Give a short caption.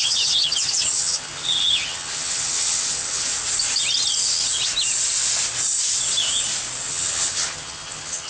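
Night-time nature ambience.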